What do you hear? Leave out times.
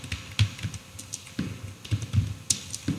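Typing on a computer keyboard: a run of quick, irregular keystrokes, fairly faint.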